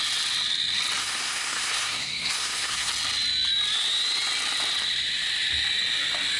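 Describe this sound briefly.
Battery-powered toy jumbo jet on a wired remote, running.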